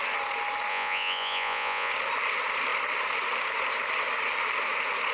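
Crowd applauding steadily, with a short high tone sounding briefly about half a second in.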